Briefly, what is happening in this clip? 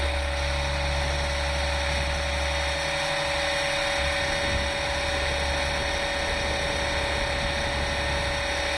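Align T-Rex 700E electric RC helicopter in flight, heard from a camera mounted on it: the electric motor and drivetrain whine steadily with the rotor running, over a low rumble that comes and goes.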